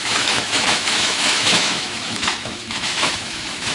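Plastic bubble wrap rustling and crinkling in irregular bursts, with a few sharp crackles, as it is handled and pulled off an object.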